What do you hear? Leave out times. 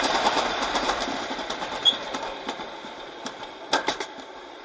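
Summer bobsleigh sled running down its stainless-steel trough track.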